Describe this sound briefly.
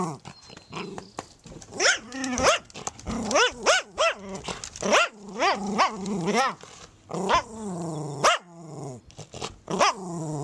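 Jack Russell terrier barking and growling with a tennis ball held in its mouth, in repeated bouts with short pauses between them.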